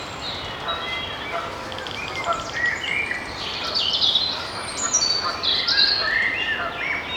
Soundscapes > Nature
Chestnut Wood Dawn Chorus
Dawn chorus recorded on 25/04/2025. Time represented is from about 05:10 to 06:40, with sunrise being 05:51 on this day (all times BST). The recording has been edited to remove the worst of the aircraft and road noise. It is, therefore, shorter than the times above would suggest. Creaking of trees as they move in the breeze can be heard as well as many birds. The footsteps that can be heard, particularly at the end are not me as I wasn't there! These may be muntjac, which do occur in the area. The location is an area of woodland in a nature reserve operated by Essex Wildlife Trust that is adjacent to Hanningfield reservoir, Essex, UK.
bird, birds, birdsong, dawn, dawn-chorus, field-recording, morning, nature, reservoir, spring, woodland